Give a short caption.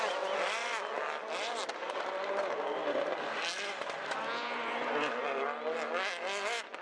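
Rally car's engine revving hard as it slides through a hairpin, the pitch rising and falling repeatedly with throttle and gear changes.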